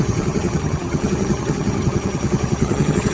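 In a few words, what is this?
vehicle engine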